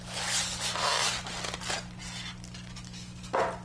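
Styrofoam packing block rubbing and scraping in two stretches as a mug is pulled out of it, then one sharp knock near the end.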